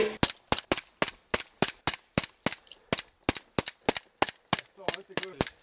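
Toy pistol firing a rapid string of sharp shots, about four a second, stopping shortly before the end.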